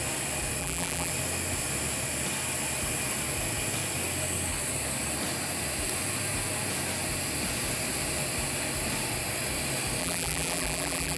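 A steady, unbroken machine drone with a hiss over a low hum, with no audible break while the TIG arc is struck and stopped for tack welds on a stainless steel O2 sensor bung.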